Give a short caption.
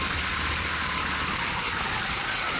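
Racing kart's single-cylinder Honda GX270 four-stroke engine running hard, its pitch dipping when the revs drop for a corner and climbing again on the straights, with steady wind noise over the onboard microphone.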